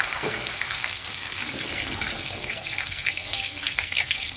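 Flattened rice (chuda) deep-frying in hot oil, sizzling with a dense crackle, stirred and lifted out with a wire-mesh skimmer; the crackle thins a little toward the end.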